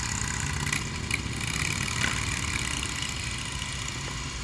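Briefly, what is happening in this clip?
A pack of touring motorcycles idling and pulling away one after another.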